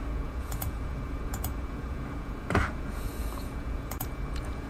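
A handful of faint, sharp clicks at a computer, spaced out over a few seconds, with a slightly stronger one about halfway through. A brief hiss comes soon after it, over a steady low hum.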